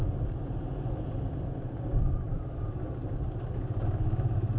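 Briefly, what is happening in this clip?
Motorcycle engine running steadily at cruising speed, with road and wind noise.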